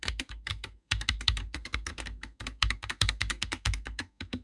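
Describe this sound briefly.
Fast typing on an Akko 5075B Plus mechanical keyboard with factory-lubed Akko V3 Cream Blue tactile switches and PBT keycaps.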